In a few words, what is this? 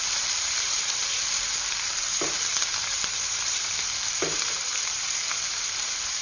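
frying onions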